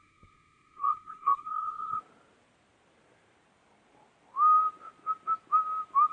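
A person whistling a short tune: a brief phrase about a second in, then a quiet gap, then a run of repeated held notes with small slides in pitch.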